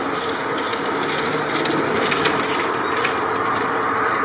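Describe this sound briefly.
Steady background noise, like a distant hum.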